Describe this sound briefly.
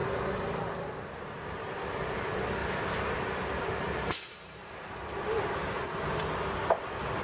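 Steady street and construction-site noise with vehicle engines running.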